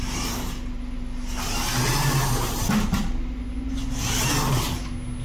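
LEGO Technic 42124 Off-Road Buggy's electric motor and plastic gears whirring, with its tyres rolling on a tile floor, rising and falling in three surges as it drives. There is a sharp knock about three seconds in.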